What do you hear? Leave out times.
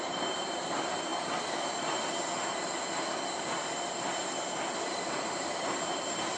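Automatic non-woven cap making machine running: a steady mechanical noise with faint whining tones.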